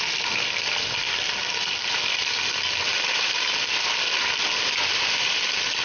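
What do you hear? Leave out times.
Hot oil sizzling and crackling in a pot as whole spices and garlic paste fry among browned onions, stirred with a slotted spoon.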